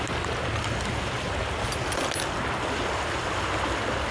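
Steady rush of fast river current, with a few sharp small clicks near the start and a short clicking rattle about two seconds in.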